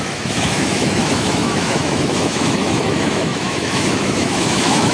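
Small sea waves breaking and washing up a sandy shore in a steady rush of surf, with wind rumbling on the microphone.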